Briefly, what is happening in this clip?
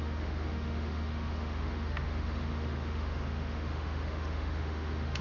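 A steady mechanical hum with a low drone.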